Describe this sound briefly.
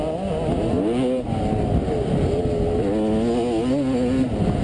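1989 Honda CR250R's single-cylinder two-stroke engine racing on a motocross track, revving up and falling back again and again as the rider works the throttle, heard from the rider's helmet.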